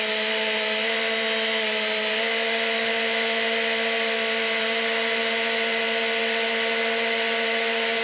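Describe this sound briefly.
Bobcat X331 mini excavator's diesel engine and hydraulics running at a steady speed with a high whine. The pitch sags briefly several times as the engine takes load.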